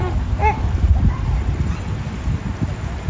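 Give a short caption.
A flock of flamingos honking.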